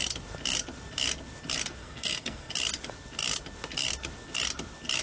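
Socket ratchet clicking in steady back-and-forth strokes, about two a second, as it tightens the nut on the lower rear shock absorber mount bolt.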